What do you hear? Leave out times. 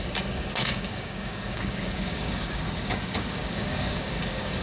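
Car tyre rolling slowly over small plastic toys and artificial flowers on paving.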